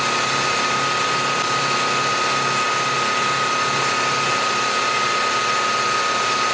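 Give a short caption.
Milling machine running a face mill through an aluminium block on a finishing pass: a steady spindle whine with the hum of the cut.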